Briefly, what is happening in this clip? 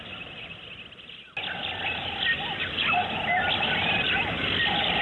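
Outdoor bush ambience: many short bird chirps over a steady background hiss.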